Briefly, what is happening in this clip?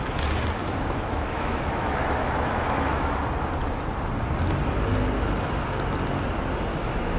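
Steady low background noise: a faint rumble and hiss with a low hum, and no distinct events.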